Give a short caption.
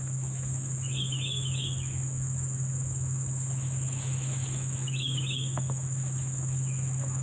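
Steady high-pitched drone of insects.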